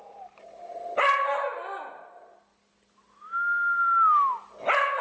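American Eskimo dog howling twice, set off by a person's whistling: each howl starts suddenly and slides down in pitch over a second or two. Between the howls, a single held whistle that drops away at its end.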